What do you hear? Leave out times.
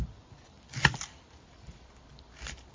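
Chef's knife knocking on a wooden cutting board as onions are cut, with papery crackling and tearing as the dry onion skins are peeled off by hand.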